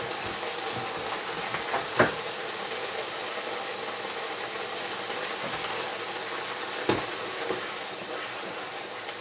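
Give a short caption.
A metal spoon stirring cornstarch into cold water in a ceramic cup.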